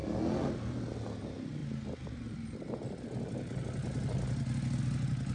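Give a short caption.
Ducati Monster 821's L-twin engine as the motorcycle rides up and passes close.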